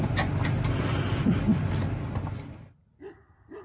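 Steady low indoor hum with a few light clicks and two short rising whines from an excited golden retriever near the middle. After an abrupt cut the hum is gone and a dog barks three times, about half a second apart.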